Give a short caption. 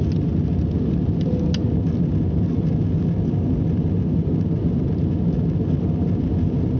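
Airbus A320 jet engines at climb power heard from inside the passenger cabin during lift-off and climb-out: a loud, steady, low roar that holds at an even level throughout.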